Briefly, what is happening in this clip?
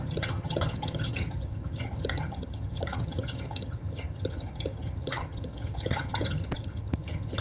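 A dog lapping water from a stainless-steel saucepan: a steady run of quick wet laps.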